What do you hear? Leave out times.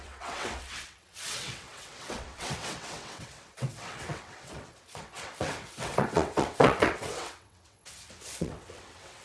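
Handling noises from a rolled drum mat being cut free of its tape, unrolled and laid flat on a concrete floor: irregular thumps, scrapes and rustling sweeps.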